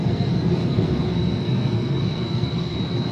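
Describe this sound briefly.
Portland Streetcar riding in traffic, heard from inside: a steady rumble with a constant high whine.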